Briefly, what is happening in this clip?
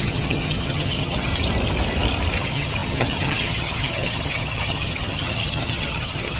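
Food sizzling in a frying pan on a stove: a steady hiss dotted with small crackling pops.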